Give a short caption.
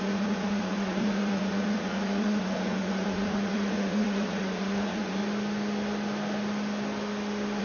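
Steady machine hum with a strong low drone and an even hiss, unchanging throughout.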